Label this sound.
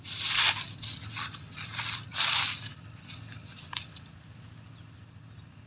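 leaf rustling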